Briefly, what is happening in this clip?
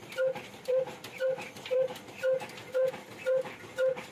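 22 HP old black diesel engine running steadily.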